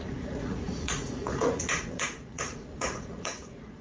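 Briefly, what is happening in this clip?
Cutlery clicking and tapping against a plate.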